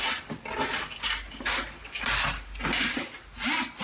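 A string of short rubs and light knocks from a foam RC airplane being handled and tilted on a workbench.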